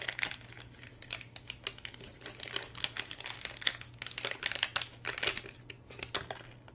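Thin plastic component bag crinkling and rustling in the hands as a small circuit board is worked out of it. Many quick, irregular crackles die down near the end.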